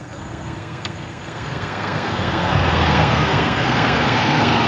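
A car approaching and driving up close by. Its engine and road noise grow louder over about the first three seconds, then hold steady.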